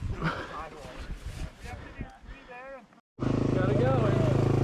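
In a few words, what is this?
dirt bike engine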